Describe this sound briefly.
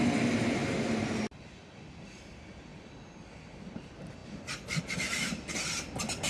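Rhaetian Railway electric trains passing close by: a steady rumble of wheels on rail, with a falling whine from the passing electric locomotive's drive in the later part.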